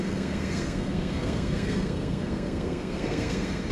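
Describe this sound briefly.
Scooter ride recorded from the handlebars.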